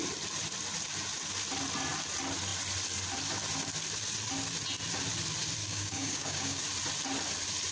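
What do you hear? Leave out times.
Sliced onions sizzling steadily in hot oil in a non-stick pot, stirred with a silicone spatula.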